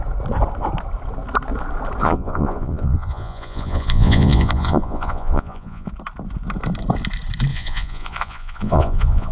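Water sound picked up by a camera underwater: a muffled rush and slosh of water with scattered knocks and clicks, and two spells of higher hiss about four and a half and seven and a half seconds in.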